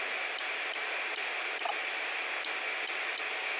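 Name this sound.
computer mouse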